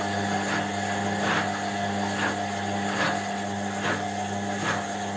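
Indesit front-loading washing machine running with its drum turning: a steady motor hum with a regular beat about once a second as the laundry tumbles.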